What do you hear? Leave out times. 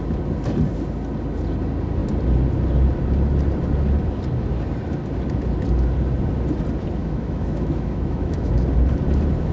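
Car interior noise while driving on a snow-covered road: a steady low engine and tyre rumble, with a few faint clicks.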